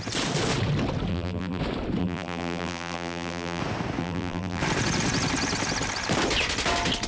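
Helicopter hovering low over the sea: a steady rush of rotor downwash and wind over churned water, with fast, even rotor chop coming up strongly about six seconds in.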